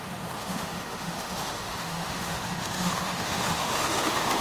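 Marx 333 toy steam locomotive running on the track: a steady electric hum with fine clicking wheel clatter, growing louder as it comes up and passes close by near the end.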